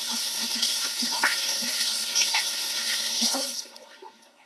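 Kitchen tap running with hands being washed under the stream, the water shut off about four seconds in.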